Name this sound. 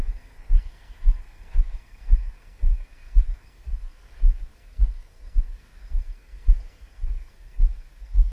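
footsteps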